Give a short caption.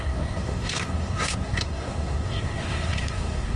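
Steel shovel digging into earth.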